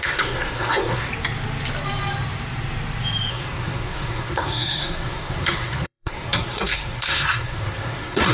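Fried masala sizzling in an aluminium pot as boiled beef trotters and their cooking liquid are tipped in, with scattered sharp clinks and knocks of the spoon and bones against the pot. The loudest knock comes near the end.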